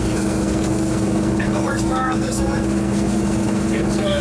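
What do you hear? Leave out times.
Shafiroff-built 598 cubic inch fuel-injected big-block Chevy V8 with a radical cam, heard from inside the car on the move and held at around 2,500 rpm, as this cam needs.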